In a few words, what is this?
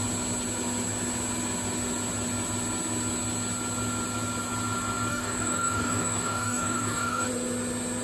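lathe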